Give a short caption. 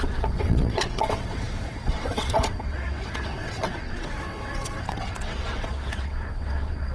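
Split dry firewood being stacked by hand into the firebox of a brick stove: pieces of wood knock and clatter against each other.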